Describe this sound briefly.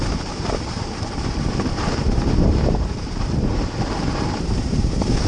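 Wind rushing over the microphone of a pole-held action camera while skiing downhill, a steady, low buffeting noise mixed with the hiss of skis sliding on snow.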